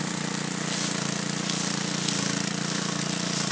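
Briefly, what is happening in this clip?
Old walk-behind rotary lawn mower's small gasoline engine running steadily as it is pushed through tall grass and weeds.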